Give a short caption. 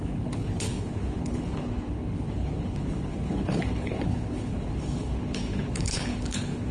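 Steamed mud crab shells cracking and snapping as they are pulled apart by hand and with a metal crab cracker, mixed with taps on plates, in scattered clicks.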